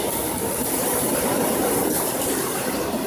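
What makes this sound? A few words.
subway train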